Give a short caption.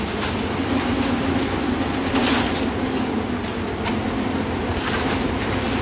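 Volvo EC480EL excavator's diesel engine running steadily under load, with crashing, scraping and clattering of building debris as its grapple tears into the walls.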